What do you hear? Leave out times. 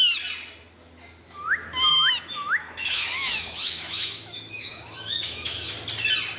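Indian ringneck parakeets calling.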